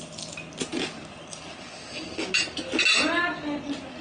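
Metal spoon and fork clinking and scraping against a ceramic plate while eating. There are several sharp clinks, the loudest about three seconds in, which rings briefly.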